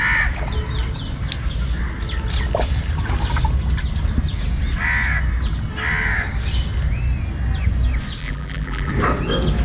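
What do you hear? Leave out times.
Crows cawing.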